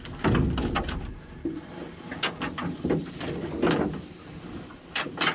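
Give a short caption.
Irregular knocks and rattles of a fishing net being hauled by hand over the side of a metal boat.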